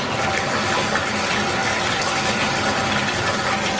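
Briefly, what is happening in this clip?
Bath tap running full, water pouring steadily into a filling bathtub.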